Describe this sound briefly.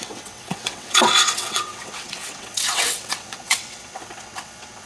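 Masking tape being pulled off the roll and torn.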